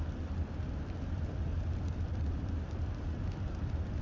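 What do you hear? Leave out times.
Steady low rumble of a car driving on a wet road, heard from inside the cabin, with an even hiss of tyres on water.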